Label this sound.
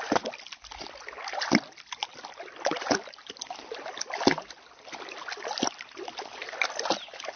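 water waves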